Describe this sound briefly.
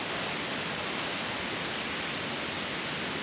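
Steady rush of flowing water from the forest waterfall, an even hiss with no change in level.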